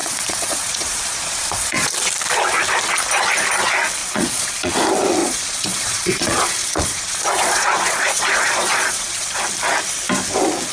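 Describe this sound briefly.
Eggs frying with vegetables in a pan, sizzling faintly, while a wooden spatula scrapes and knocks against the pan as they are broken up and scrambled.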